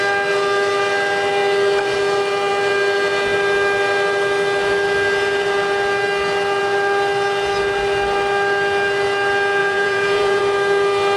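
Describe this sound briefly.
Wood CNC router spindle running at a steady speed, a constant high whine with overtones, while its bit cuts a spiral into a wooden blank turned on the rotary axis, adding a rough cutting hiss.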